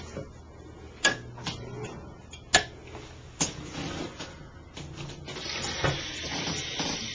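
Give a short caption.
A few sharp clicks and knocks.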